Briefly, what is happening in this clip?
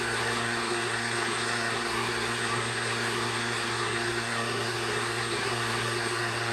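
Citizen M16 CNC Swiss-type lathe's main spindle headstock running, heard from close by: a steady machine hum and whine with several constant tones over an even hiss.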